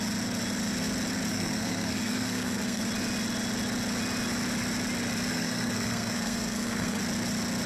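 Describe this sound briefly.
Brushless motors and propellers of a TBS Discovery quadcopter in flight, heard from its onboard camera: a loud steady buzzing hum with a hiss of air rush.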